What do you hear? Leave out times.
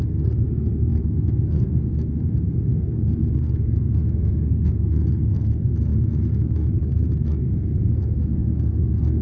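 Steady low rumble of a Boeing 737's jet engines and rushing air, heard inside the cabin during the climb after takeoff.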